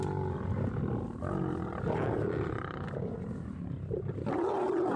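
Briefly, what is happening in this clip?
A pride of lions growling and snarling at a kill as they feed and squabble.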